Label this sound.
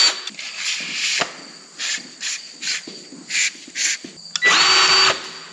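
grease gun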